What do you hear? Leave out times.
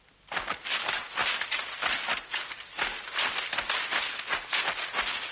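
Paper dummies being struck and torn: dense crackling and ripping of paper mixed with sharp cracks of hits.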